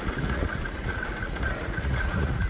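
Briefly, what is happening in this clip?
Mountain bike ridden fast over a rough dirt trail: dense tyre rumble and rattling of the bike and camera mount, with a steady high whine throughout.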